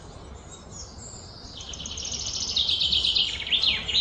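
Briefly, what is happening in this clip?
High-pitched animal calls from birds or insects.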